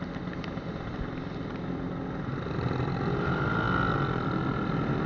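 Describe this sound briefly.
Classic two-stroke Vespa scooter running on the road in the rain, a steady engine note with wind and wet-road noise and its pitch gliding up and down with the throttle, plus scattered sharp clicks.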